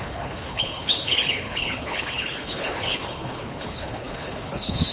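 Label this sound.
birds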